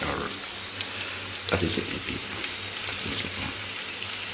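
Food sizzling in a hot cooking pot: a steady frying hiss with fine crackles.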